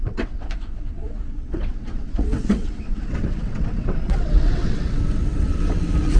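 Low steady rumble of a stopped TGV high-speed train, with clicks and knocks of footsteps and luggage in the first few seconds. A thin steady whine comes in about halfway through as the open door leads onto the platform.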